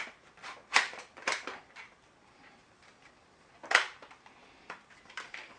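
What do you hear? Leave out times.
Plastic handling knocks and clicks as an 18-volt battery pack is pushed onto a Black & Decker cordless drill.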